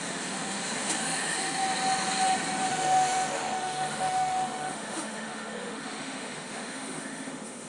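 Vehicle noise, with one steady tone held for about four seconds starting about half a second in, then fading.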